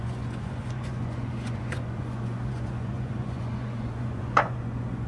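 Small clicks and handling noises of ignition wiring being worked on by hand at the ignition coil, over a low steady hum. One sharp click about four and a half seconds in.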